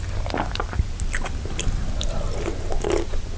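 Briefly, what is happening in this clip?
A person chewing soft ravioli close to the microphone, with many short, wet mouth clicks and smacks.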